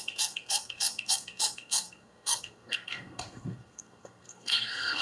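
Light clicking from a small propolis bottle being handled, about three or four clicks a second at first and then slowing and stopping, followed near the end by a sharp click and a short hiss from the bottle's pump spray.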